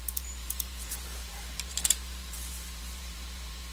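A few sharp clicks of a computer mouse and keyboard, several close together about two seconds in, over a steady low electrical hum.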